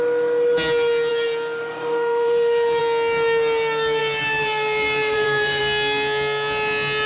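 Benchtop thickness planer and dust collector running while planing a glued-up panel: a steady motor whine, joined about half a second in by a louder rushing hiss, its pitch sagging slightly over the following seconds.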